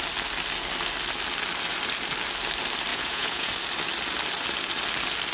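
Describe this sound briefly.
Spicy stir-fried pork and vegetables sizzling steadily on a hot grill plate.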